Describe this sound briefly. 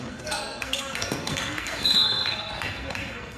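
Basketball game on a hardwood gym court: the ball bouncing in sharp knocks, short high squeaks, and indistinct shouting from players and onlookers, echoing in the large hall.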